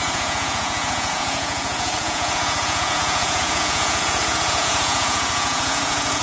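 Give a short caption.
Walk-behind two-wheel hand tractor's single-cylinder diesel engine running steadily while it mows undergrowth, growing steadily louder as it draws near.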